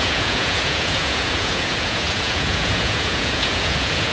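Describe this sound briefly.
Heavy rain falling steadily.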